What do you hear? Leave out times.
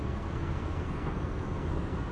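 Street traffic heard from a moving e-bike, with wind rumbling on the microphone.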